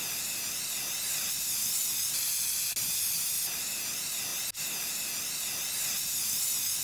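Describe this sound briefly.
Aerosol spray paint can spraying with a steady hiss. It is broken a few times by short gaps.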